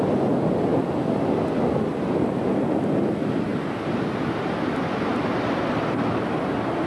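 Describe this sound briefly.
Ocean surf breaking on a sandy beach, a steady rushing wash, with wind buffeting the camcorder microphone.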